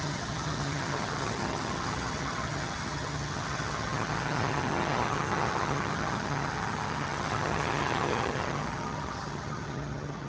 대한민국 서울특별시 서초구 서초대로 389 - Bus stop, Cicada
Bus stop, Cicada
버스정류장, 매미 울음소리